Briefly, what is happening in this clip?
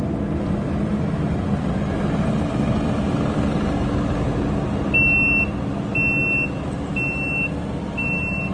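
Kubota SVL95-2S rubber-tracked skid steer with its 96 hp Kubota diesel running steadily as it drives about.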